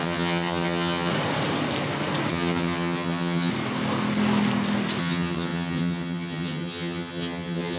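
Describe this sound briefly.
Fried snack pieces rattling and clicking in a plastic cup as they are stirred and tossed by hand, many small quick clicks over a steady background hiss.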